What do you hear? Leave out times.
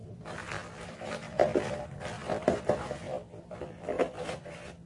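Rigid cardboard box being handled by hand.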